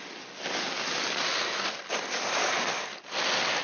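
Acid-free tissue paper rustling and crinkling as a gloved hand spreads it over the dress and smooths it down in the box, faint and coming in several swells.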